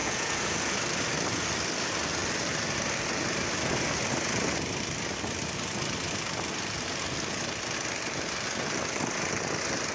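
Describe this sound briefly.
Fishing boat's engine running steadily under way, mixed with the splash of spray against the hull and wind on the microphone in a rough, rainy sea.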